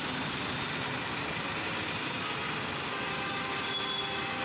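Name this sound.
crane engine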